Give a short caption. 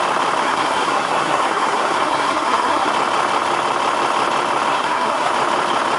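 Diesel engine of a 1994 International 2574 dump truck running steadily while it drives the hydraulic hoist that raises the dump body.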